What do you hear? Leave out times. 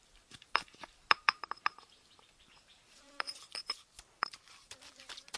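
Wooden pestle pounding chili in a mortar.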